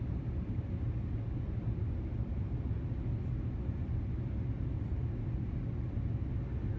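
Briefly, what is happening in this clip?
Steady low rumble of a Boeing 787-8 in flight, engine and airflow noise heard inside the passenger cabin.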